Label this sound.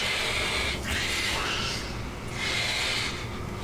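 breathing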